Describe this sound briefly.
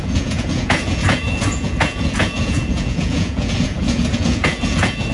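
Thameslink Class 700 electric multiple unit rolling slowly out over pointwork. Its wheels clack sharply and repeatedly, often in quick pairs, over rail joints and crossings, above a steady low rumble of the running gear.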